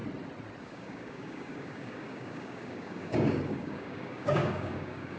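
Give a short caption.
Universal testing machine's hydraulic drive running with a steady rushing noise as its plunger loads a steel bar in a three-point bending test.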